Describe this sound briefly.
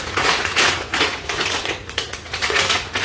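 Foil snack wrapper of a protein cookie being torn open and crinkled by hand.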